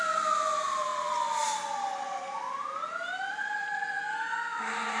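Fire engine siren wailing, two tones sweeping slowly down and then back up.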